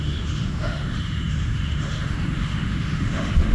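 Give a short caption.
Open-air ambience: faint small birds chirping in short repeated calls over a steady low rumble.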